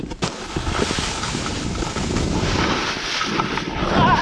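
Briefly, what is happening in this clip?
Snowboard sliding and scraping over snow, with rough wind and rushing noise on the camera microphone and scattered scrapes and knocks.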